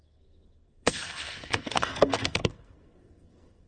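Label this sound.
rifle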